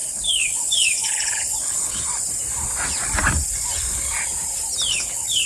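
A small bird singing a repeated phrase: three quick falling whistles followed by a short buzzy trill, heard twice. A low thump comes about halfway through, over a steady high hiss.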